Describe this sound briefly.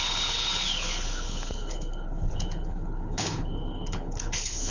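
Flush cycle of an M7 railcar toilet: a motor's high whine holds steady.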